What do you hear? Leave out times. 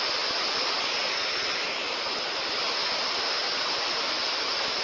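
Snowmelt-swollen woodland stream rushing over rocks and logs in white-water rapids: a steady, loud, even rush of water that swells slightly now and then.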